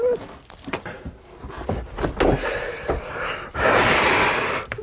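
A man's heavy, upset breathing: a short whimper near the start, a knock about halfway through, then one long loud sigh about four seconds in.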